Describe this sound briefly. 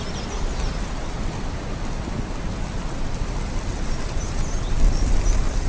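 Steady rushing noise of an outdoor nature recording.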